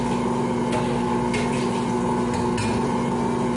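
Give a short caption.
Ankarsrum stand mixer running steadily, its motor humming as the rotating steel bowl kneads a large batch of bread dough against the roller and scraper. Short sharp knocks come now and then.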